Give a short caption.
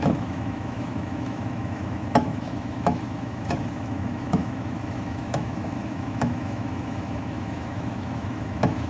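Spatula knocking and scraping against the sides of a nonstick pot about a dozen times while stirring sautéing kimchi and pork.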